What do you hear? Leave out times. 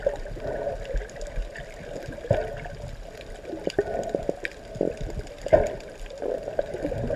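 Water moving and gurgling around an action camera held underwater, heard muffled through its waterproof housing.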